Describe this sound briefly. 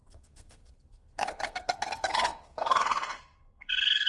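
Raccoon calls: about eight short chirping, trilling and screechy calls separated by brief silences.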